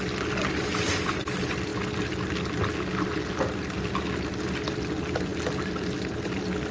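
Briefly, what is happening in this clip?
Beef sizzling and bubbling in oil and its own juices in a wok, a steady frying noise, with occasional clicks of a slotted metal spatula against the pan.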